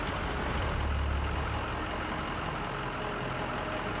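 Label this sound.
traffic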